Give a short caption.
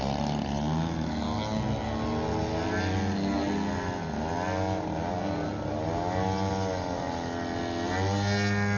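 Engine of a giant-scale radio-controlled aerobatic plane, its pitch rising and falling again and again as the plane makes passes.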